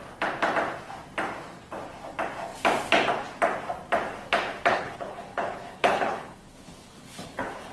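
Chalk tapping and scraping on a blackboard as a line of words is written: a quick run of sharp strokes, about two a second, with a short pause near the end.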